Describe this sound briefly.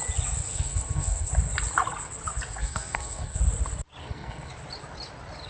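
Outdoor swamp ambience: a steady high-pitched insect drone.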